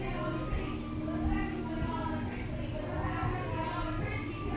Karaoke upstairs 1
People singing karaoke in another room, while you lay downstairs.
people-in-another-room, ambiance, voices, ambience, ambient, noise, field-recording